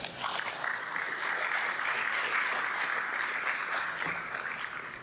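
Audience applauding, building up about half a second in and dying away near the end.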